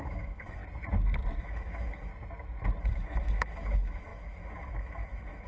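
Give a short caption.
Wind buffeting the GoPro microphone over the rush of water past the hulls of a NACRA F18 catamaran sailing fast, with spray hissing off the bows. The noise swells and eases unevenly in gusts.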